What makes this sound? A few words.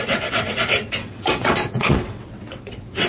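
file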